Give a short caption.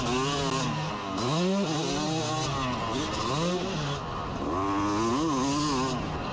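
2022 Yamaha YZ250's single-cylinder two-stroke engine under riding load, revs climbing and dropping several times as the throttle is worked through corners and shifts.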